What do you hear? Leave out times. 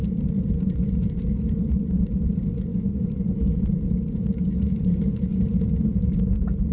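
A vehicle's engine running at a steady, even speed under way, with low road and wind rumble beneath it.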